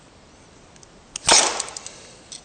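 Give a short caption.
A few sharp clicks and snaps.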